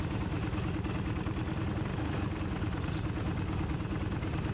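Go-kart engine idling steadily, a rapid even pulse with no revving, while the kart sits stationary.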